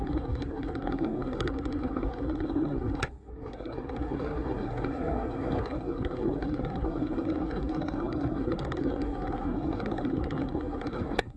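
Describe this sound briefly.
Steady rush of bicycle riding noise, wind and tyres on the road, picked up by a GoPro's microphone.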